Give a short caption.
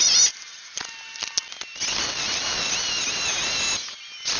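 Small petrol engines of a lawn mower and line trimmer, sped up into a high-pitched buzzing whine that rises and falls.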